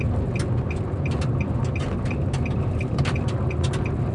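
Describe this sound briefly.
Steady engine and tyre noise inside a moving car's cabin on a sand-covered road, with many scattered sharp ticks throughout.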